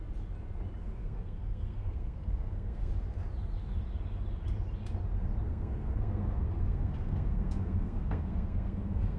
Bern, Marzilibahn
Marzilibahn von Bundeshaus ins Marziliquartier an der Aare, Gewichtsseilbahn, Billettbezug am Schalter